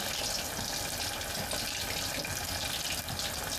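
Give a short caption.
Bone-in beef short rib pieces deep-frying in hot oil: a steady, dense bubbling and crackling, with a couple of faint knocks.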